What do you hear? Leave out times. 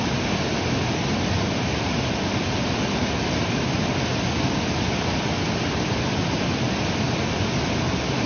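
Water pouring over a low weir and churning white over rocks below: a steady, even rush that does not change.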